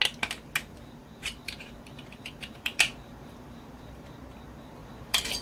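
Sharp clicks and taps of a steel pry bar working at a small plastic vacuum-cleaner part with metal pieces in it, as the part is levered apart for scrap. The taps come a few at a time early on, once about two and a half seconds in, and in a quick cluster near the end.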